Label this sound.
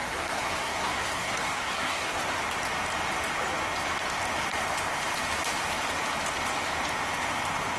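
snowfall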